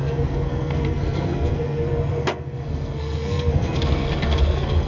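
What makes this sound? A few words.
harvester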